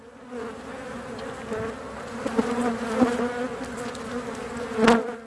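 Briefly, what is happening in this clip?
Honeybee colony buzzing steadily over an open hive, with a few louder swells as bees fly close. Several sharp knocks and scrapes come from the wooden frames being worked with a hive tool.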